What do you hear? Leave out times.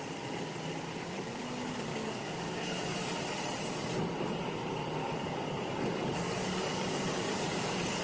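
Steady road and tyre noise of a car driving through a road tunnel, heard from inside the cabin.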